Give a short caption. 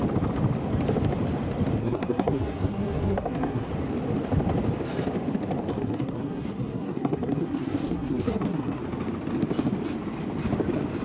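A 7.5-inch gauge live-steam 4-8-4 locomotive and its riding cars rumbling and clattering along the track.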